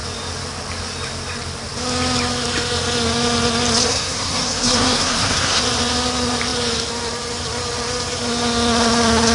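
Honeybee buzzing at apricot blossoms: a faint, steady wing hum that comes in about one and a half seconds in, eases off, and grows louder again near the end.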